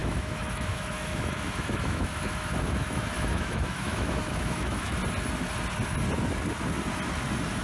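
Grimme Varitron 220 self-propelled potato harvester working in the field: steady diesel engine rumble mixed with the running of its lifting and sieving machinery, with a faint high whine over it.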